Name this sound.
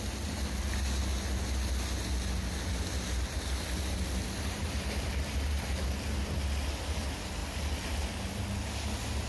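fountain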